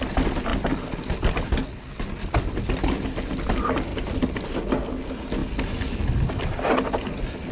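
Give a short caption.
Giant Reign 29 full-suspension mountain bike rolling down rocky dirt singletrack: tyres crunching over dirt and stones, with a constant clatter of sharp knocks and rattles from the frame, chain and suspension over a low rumble.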